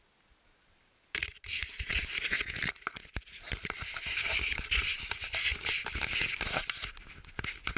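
Iceboard runners scraping and rattling over lake ice, starting abruptly about a second in, with many sharp clicks and knocks.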